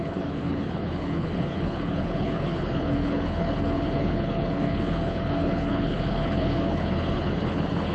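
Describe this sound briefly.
John Deere 5045E utility tractor's three-cylinder diesel engine running as the tractor drives toward the camera, getting louder as it nears.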